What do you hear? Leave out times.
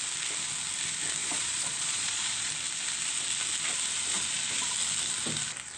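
Diced potatoes and carrots sizzling in hot oil in a kadai as they are stirred with a spatula, with a few scrapes and knocks of the spatula against the pan.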